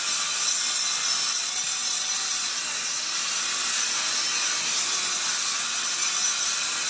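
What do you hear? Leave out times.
Steady, loud, harsh industrial din of shipyard machinery, a rasping hiss strongest in the upper range that runs on without a break.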